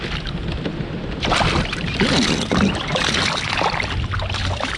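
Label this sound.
fish splashing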